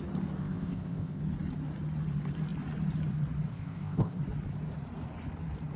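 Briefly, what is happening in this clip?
Jet ski engine running with a steady low drone as the watercraft moves off across the water, pushing out spray behind it.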